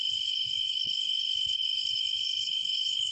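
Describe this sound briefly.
Crickets chirping in a steady, unbroken high-pitched chorus.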